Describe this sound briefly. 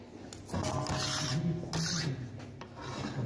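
Steel spatula scraping moist soil out of a stainless-steel bowl and pressing it into a metal soil mould to compact it: irregular runs of scrapes and light knocks.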